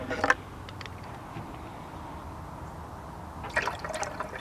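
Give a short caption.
Clean water pouring from a plastic jerrycan into the fill opening of a Lifesaver Cube water purifier, a steady trickle filling the container to prime its filter cartridge.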